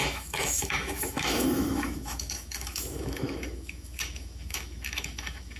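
Small irregular clicks and taps of a watch movement being handled by fingertips on a bench mat: a few sharper clicks in the first second and a half, then fainter scattered ticks.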